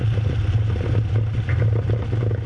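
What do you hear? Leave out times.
The Kitfox's Rotax 582 two-stroke twin engine runs steadily at low power with a deep hum.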